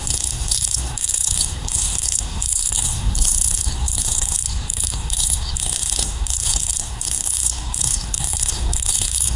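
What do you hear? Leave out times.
Grasshopper wing clicks.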